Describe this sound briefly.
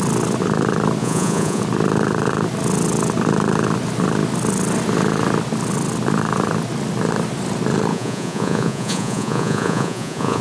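Grey domestic cat purring softly right at the microphone.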